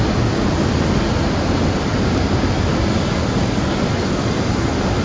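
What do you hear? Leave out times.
Jet airliner engines running, a steady loud rumble and rush of noise.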